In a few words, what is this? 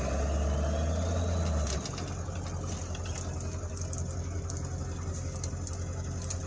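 truck engine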